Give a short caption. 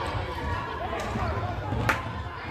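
A futsal ball being kicked and bouncing on a wooden sports-hall floor, the thumps echoing in the large hall, under a murmur of spectators' voices.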